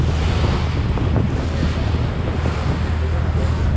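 Wind buffeting the microphone over water rushing and churning in the wake along a moving ferry's hull, with a steady low engine drone underneath.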